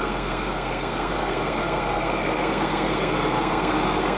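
Ford 6.4 Power Stroke twin-turbo V8 diesel idling steadily, running fine again after a fuel filter change once the fuel system was primed and the air bled from the fuel line.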